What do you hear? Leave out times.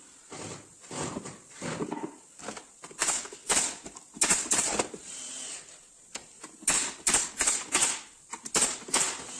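Wooden pallet boards knocking and clattering against each other and against a wooden box frame as they are handled and fitted: a long series of sharp wooden knocks, some in quick runs of three or four.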